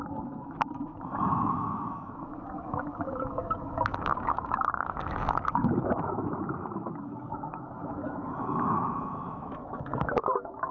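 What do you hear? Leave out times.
Scuba diver breathing through a regulator, heard underwater.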